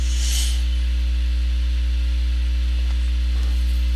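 Steady electrical mains hum, a low drone with a row of higher overtones, running unchanged under the recording. A brief soft hiss comes about half a second in.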